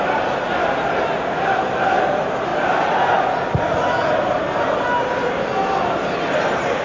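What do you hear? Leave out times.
Football stadium crowd: thousands of fans keeping up a steady hum of voices and chanting.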